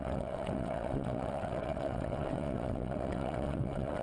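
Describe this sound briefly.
Mountain bike rolling fast downhill on a road: loud wind rush on the microphone over steady tyre rumble, with frequent small knocks and rattles over the bumps.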